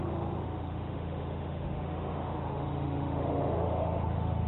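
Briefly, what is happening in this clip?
Helicopter flying overhead.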